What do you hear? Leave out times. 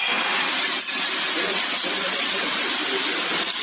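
Metal frame parts of a rendering machine clinking and knocking as they are handled and fitted by hand. A few sharp knocks stand out over steady workshop background noise, along with brief hissing noises.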